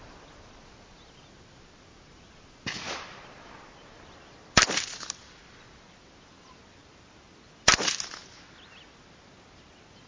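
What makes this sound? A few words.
rifle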